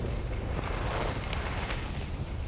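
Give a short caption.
Wind buffeting the microphone of a skier moving downhill, a constant heavy rumble.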